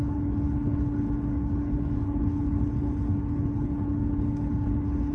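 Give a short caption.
Jet airliner cabin noise: a steady rumble of engines and airflow with a constant low hum, and a few faint ticks.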